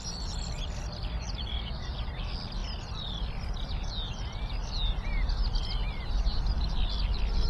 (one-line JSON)
{"title": "Tempelhofer Feld, Berlin - skylarks and others", "date": "2020-06-21 21:10:00", "description": "sunset, open meadows with high grass, Eurasian skylarks (Alauda arvensis), common kestrel (Falco tinnunculus), corn bunting (Emberiza calandra) among others. People passing-by. Various anthropophonic sounds in the distance.\n(SD702, MKH8020)", "latitude": "52.47", "longitude": "13.40", "altitude": "44", "timezone": "Europe/Berlin"}